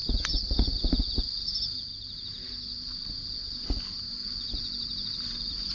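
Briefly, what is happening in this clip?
Insects chirring steadily at one high pitch, over irregular soft thumps and rustles of cats moving among twigs, roots and dry leaves.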